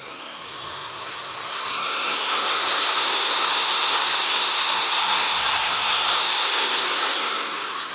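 Doliz BA670 550-watt impact drill running free with a bit in the chuck: the motor whine rises as it speeds up, holds at top speed for a few seconds, then falls as it slows down. The running sound is smooth and very fast.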